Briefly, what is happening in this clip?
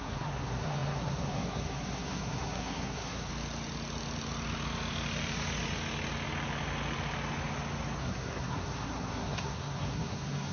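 Pressure washer engine running steadily, with the hiss of high-pressure water spray on concrete.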